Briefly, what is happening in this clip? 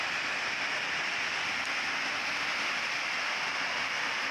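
Steady heavy rain falling, a continuous even hiss with no breaks. A faint low drone comes and goes underneath.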